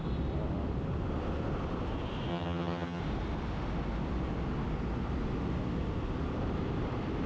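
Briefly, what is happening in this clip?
Motor scooter engine and surrounding city traffic, a steady low rumble as the scooter pulls away from a standstill and rides slowly through traffic.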